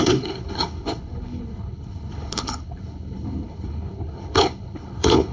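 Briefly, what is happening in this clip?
Kitchenware clattering: a handful of sharp knocks and clinks of dishes or utensils.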